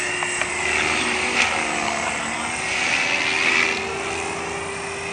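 Mikado Logo 480 electric RC helicopter in aerobatic flight: motor and rotor whine that swells and shifts in pitch as it manoeuvres, loudest about one and a half seconds in and again near four seconds.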